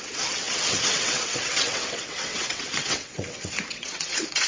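Snack packaging crinkling and rustling as it is handled, in soft, irregular crackles.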